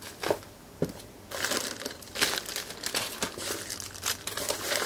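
Two light knocks, then plastic bubble wrap and zip bags crinkling and crackling continuously as packed parts are handled.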